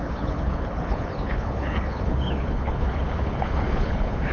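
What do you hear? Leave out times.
Ducks and other waterbirds calling on a lake, with quacking among them.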